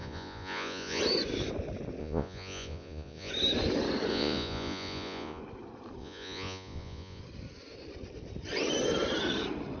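Radio-controlled monster truck driving on asphalt, its motor whining up in pitch in three bursts of acceleration, with tyre noise on the road.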